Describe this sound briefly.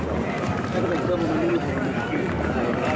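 Indistinct voices of people talking in the background on a city street, with footsteps on pavement.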